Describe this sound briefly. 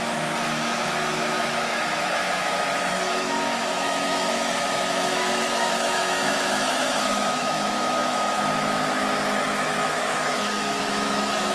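Handheld hair dryer switched on suddenly and blowing steadily, a rushing of air with a thin high whine over it, used to blow wet acrylic pour paint across a canvas.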